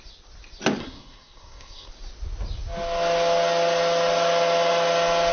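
A sharp click about half a second in, then, from about halfway, a fuel pump and nozzle refuelling a tractor: a steady, loud hum of several fixed tones over a rushing hiss of fuel flowing into the tank.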